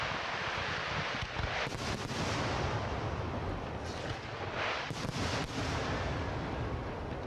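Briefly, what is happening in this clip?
Fireworks display: a continuous barrage of sharp bangs and dense crackling.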